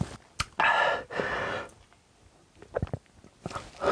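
A man's breathy, satisfied exhale just after gulping an iced drink, strongest about a second in and fading. A few short clicks follow, then another breath near the end.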